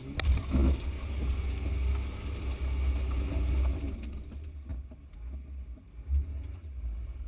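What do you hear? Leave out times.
Off-road 4x4 engine running under load, revving up and down as the vehicle crawls up a steep dirt slope, over a heavy low rumble.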